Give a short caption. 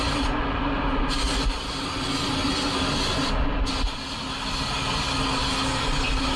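Compressed air hissing through a gravity-feed spray gun as a coat is sprayed on, with about five short breaks as the trigger is let off between passes, over a steady low rumble.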